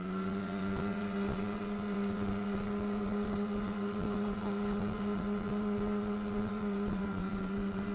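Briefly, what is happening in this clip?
Johnson 15 hp outboard motor opened up.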